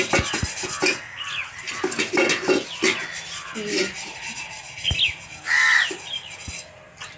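A hand rubbing the wet, soot-blackened bottom of a metal cooking pot, with scrapes and clinks of metal. The pot was coated with mud before going on the wood-fired chulha, so the soot rinses off without scouring. Birds chirp in the background, and a crow caws once about six seconds in.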